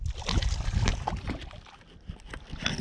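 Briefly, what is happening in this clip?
Shallow creek water sloshing and splashing close by around a wading angler's legs and a hooked trout, with wind buffeting the microphone as a low rumble.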